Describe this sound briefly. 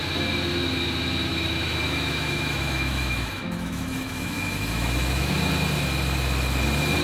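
A 2007 BMW E91 wagon built as an M3 starting up cold and settling into an idle, with a steady high whine over the engine note.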